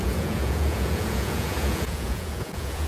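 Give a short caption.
Steady rushing of the flood-swollen Beas river: a dense, even water noise with a deep low rumble beneath it.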